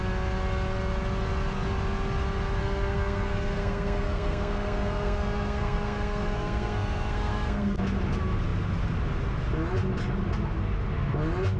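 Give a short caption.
Onboard sound of a Mercedes-AMG CLA45 race car's turbocharged four-cylinder engine at full throttle, its pitch climbing slowly in a high gear.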